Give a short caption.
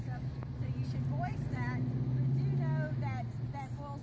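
Engine of a motor vehicle passing on the street.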